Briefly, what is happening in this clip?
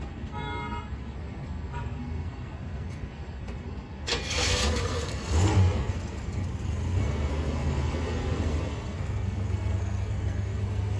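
1975 Oldsmobile Starfire's V6 engine cold-starting.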